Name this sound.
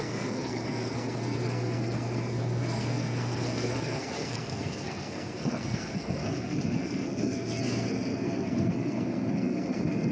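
boat engine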